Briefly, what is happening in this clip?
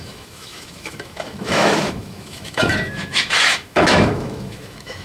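A metal molding flask full of rammed sand being handled on wooden molding boards.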